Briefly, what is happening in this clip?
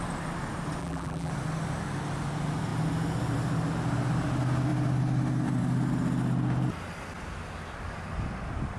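Car engine hum and road noise from a moving car, growing louder for most of the stretch.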